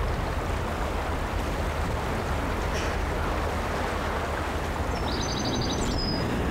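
Outdoor riverside ambience: a steady low rumble and noise haze, with a few short high bird chirps about five and a half seconds in.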